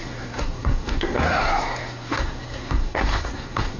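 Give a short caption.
A person eating: chewing.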